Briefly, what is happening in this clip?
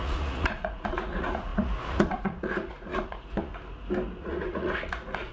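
A spoon scraping and knocking against plastic as sticky date-and-cacao fudge mixture is scooped out of a blender jug and into plastic containers: many small irregular clicks and scrapes.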